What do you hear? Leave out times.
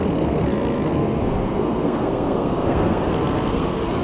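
Steady rush of surf on a beach with wind on the microphone.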